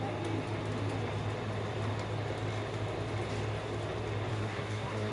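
A die-head TMT bar threading machine running: a steady low electric-motor hum under a constant whir of the spinning chuck and gearing, with faint light ticks.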